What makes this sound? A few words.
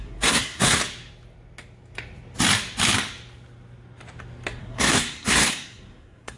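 impact wrench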